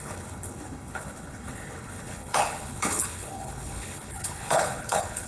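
Metal utensil clacking and scraping against a nonstick frying pan as cooked ground beef is scooped out. Several sharp knocks come from about halfway through to near the end.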